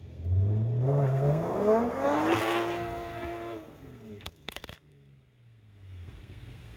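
BMW B58 turbocharged inline-six exhaust note as the car accelerates away: the pitch climbs steadily for about two seconds, holds briefly, then falls and fades as it pulls off. Two sharp cracks come about four and four and a half seconds in, then a faint low rumble is left.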